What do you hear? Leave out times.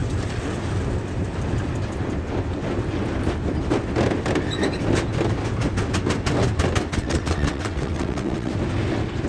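Freight train of tarpaulin-covered wagons running past.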